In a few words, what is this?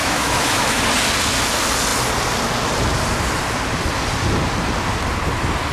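car traffic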